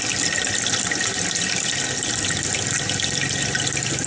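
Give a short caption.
Aquarium filter and air bubbler running: a steady bubbling and trickling of water with many small pops.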